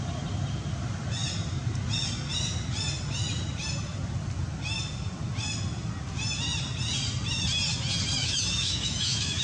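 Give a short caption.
Baby macaque crying.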